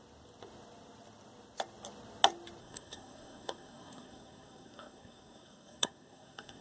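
X-Acto knife blade picking at the desoldered pins of a circuit-board IC, making small sharp metallic clicks at irregular intervals, the loudest about a third of the way in. This is the pins being freed in their holes before the chip is lifted off the board.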